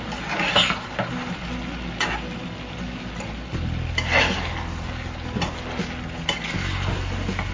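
A spoon stirring and scraping through a stainless steel pan of whole plums, cranberries, garlic and spice mix cooking in oil, with a low sizzle. Several separate scraping strokes stand out over a low steady hum.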